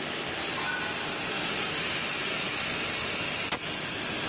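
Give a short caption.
Industrial CNC nesting router running with its spindle working over a board panel: a steady, loud machine noise.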